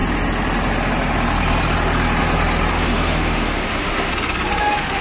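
Heavy diesel engine of an earth-moving machine running steadily. Its low note changes about four seconds in.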